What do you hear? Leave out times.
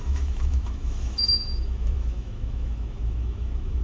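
Hands handling a Samsung Galaxy Note 10+ on a rubber work mat.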